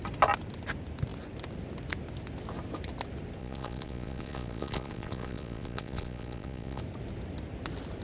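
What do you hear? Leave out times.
Wood campfire crackling and popping.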